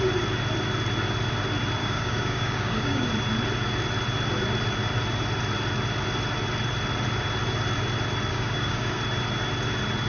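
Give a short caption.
Aquarium air pump running, a steady low electric hum with a faint thin high tone over it.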